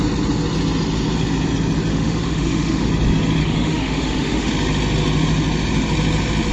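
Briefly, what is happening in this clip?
Kubota tractor's diesel engine running steadily while it pulls a rotavator through a wet paddy field.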